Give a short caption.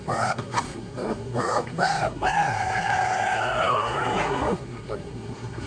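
A young puppy howling.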